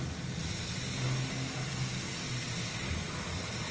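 CNC laser cutter cutting sheet metal: a steady hiss from the cutting head over a low, steady machine hum.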